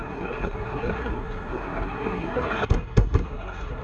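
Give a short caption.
Radio-controlled rock crawler's electric motor and gears whining.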